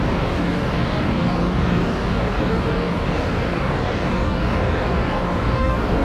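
Taiwan Railway electric commuter train pulling out along the platform: a steady, loud rumble of wheels and running gear, with a faint motor whine that comes in about two seconds in, rises a little and then holds.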